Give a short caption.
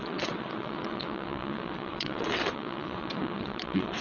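Close-miked eating sounds: chewing a mouthful of rice eaten by hand, with scattered short crunches and clicks, some of them fingers mixing rice on a steel plate, over a steady background hiss.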